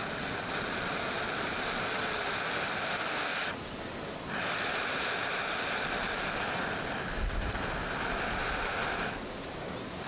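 Long, steady breaths blown into a smouldering bundle of dry-grass tinder to coax it into flame: a breathy hiss in two long blows, broken by a short pause for breath about four seconds in and again near the end.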